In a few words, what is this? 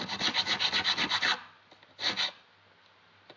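fret sanding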